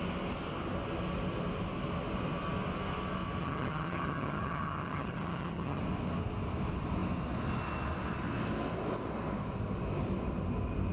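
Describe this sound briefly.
Airbus A220 jetliner taxiing toward the listener on its Pratt & Whitney PW1500G geared turbofans at taxi power. It makes a steady jet rush with faint whining tones that drift slowly in pitch.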